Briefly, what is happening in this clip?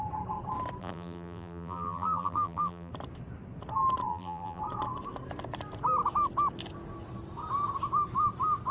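Young zebra dove (perkutut) cooing in repeated bouts of rapid staccato notes, a dozen or so bouts, some loud and some softer, with a big voice.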